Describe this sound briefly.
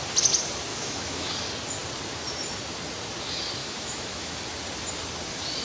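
Small birds chirping over a faint steady outdoor hiss.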